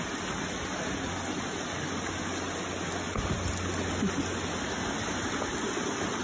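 Steady rushing of a creek's running water, with one sharp click about three seconds in.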